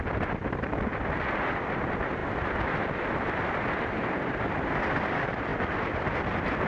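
Gale-force wind of about 30 to 35 knots buffeting the microphone in a loud, steady rush.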